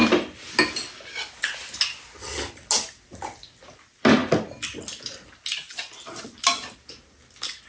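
Chopsticks and bowls clinking and knocking against a pan and dishes during a meal of glass noodles, mixed with eating sounds. Short, irregular knocks, with two louder thumps: one just after the start and one about four seconds in.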